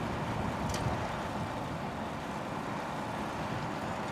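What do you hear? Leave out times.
Matrot M41 sugar beet harvester at work, its air-cooled six-cylinder Deutz engine and lifting machinery running, mixed with a John Deere tractor driving alongside.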